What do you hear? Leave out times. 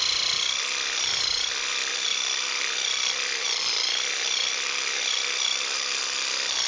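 Musashi WE-700 corded electric weeding vibrator running with its vibrating tines worked into the soil to loosen weed roots, a loud buzzing whose pitch wavers as the load changes.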